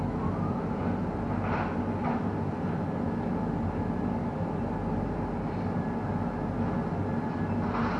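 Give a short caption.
Steady machinery hum inside a tower crane cab.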